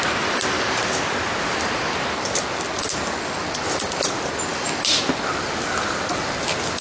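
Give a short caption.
Scattered sharp clicks and taps from a knife, smoked eel pieces and a glass canning jar being handled on a wooden board.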